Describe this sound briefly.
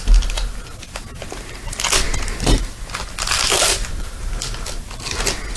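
A 2022 Panini Prizm baseball card pack's wrapper being torn open and crinkled by hand, in several short bursts of tearing and crackling.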